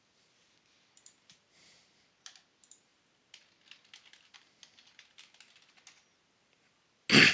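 Computer keyboard typing: a run of light, uneven key clicks as a username and password are entered. Near the end comes one short, loud burst of noise.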